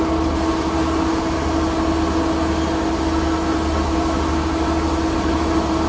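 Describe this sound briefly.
Steady machine drone with a constant hum throughout.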